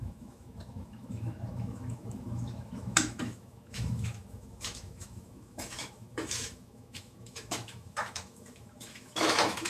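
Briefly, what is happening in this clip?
Lineman's pliers working copper wire ends at a junction box: faint handling rustle broken by scattered sharp metal clicks as the wires are gripped and twisted together for a splice.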